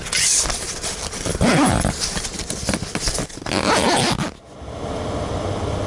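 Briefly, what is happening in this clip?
Tent door zipper pulled shut in three long strokes amid fabric rustling.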